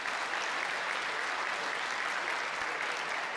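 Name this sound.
audience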